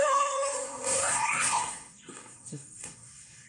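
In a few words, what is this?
wrapping paper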